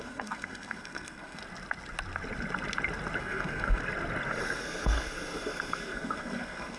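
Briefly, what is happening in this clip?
Underwater sound heard through an action camera's housing: a steady wash of water noise with many scattered clicks.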